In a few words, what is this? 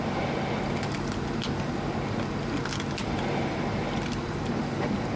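lizard feeding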